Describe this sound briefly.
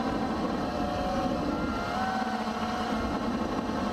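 Model plane's motor and propeller heard from on board, a steady whine whose pitch wavers a little with throttle. Wind rush and buffeting on the microphone run underneath.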